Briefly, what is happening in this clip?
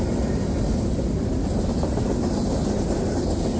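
Freight train cars, covered hoppers and boxcars, rolling past at trackside, their steel wheels running steadily on the rails.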